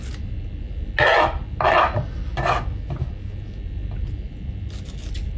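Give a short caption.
Metal spoon scraping the seeds out of halved cucumbers on a plastic chopping board, in repeated short scratchy strokes.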